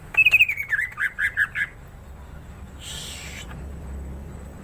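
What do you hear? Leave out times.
Green leafbird (cucak hijau) calling in short bursts of chirps and whistles.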